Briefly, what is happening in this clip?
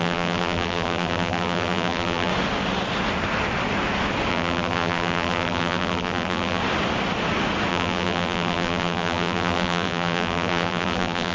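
Multirotor drone's electric motors and propellers running steadily, heard through the onboard camera's microphone: a constant low hum under a steady rush of wind and prop wash.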